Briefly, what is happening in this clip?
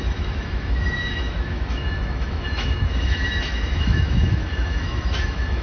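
Amtrak passenger train of stainless-steel Amfleet coaches rolling past, a steady low rumble with wheels squealing in several high steady tones and scattered clicks over rail joints.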